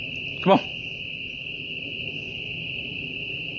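A dog barks once, sharply, about half a second in, over a steady high-pitched chorus of calling animals in the swamp.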